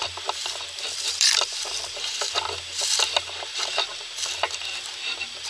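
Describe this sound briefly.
Footsteps crunching through dry grass and cracked mud, with rubbing and knocks from handling the bow the camera is mounted on: scattered crackles and a few sharp knocks.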